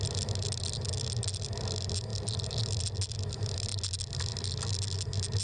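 Steady rumble of wind and road noise on a moving bicycle's camera, with scattered light clicks and rattles from the mount.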